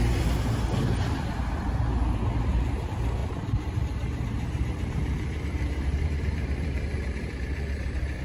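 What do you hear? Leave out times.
City street traffic: a red double-decker bus's engine running.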